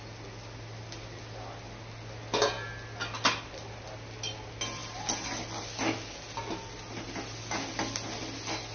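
Metal spatula stirring and scraping chopped chillies, peanuts and coconut as they fry in oil in a metal kadhai, over a steady sizzle. The scrapes and clinks start about two and a half seconds in and come irregularly until near the end.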